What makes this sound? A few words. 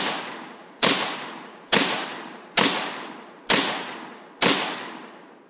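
rifle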